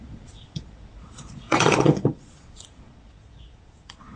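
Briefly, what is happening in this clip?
Light clicks, taps and soft rubbing of a small paper leaf and a bone folder handled on a foam work mat.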